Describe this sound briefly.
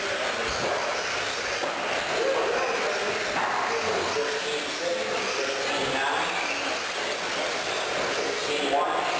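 Electric R/C stadium trucks racing on an indoor dirt track: a steady wash of motor and tyre noise in a large hall, with no break in it.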